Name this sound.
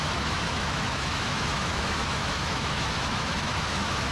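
farm machinery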